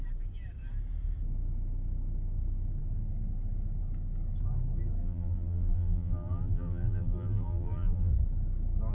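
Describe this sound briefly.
Steady low rumble of a car's engine and road noise heard from inside the cabin while creeping in heavy traffic.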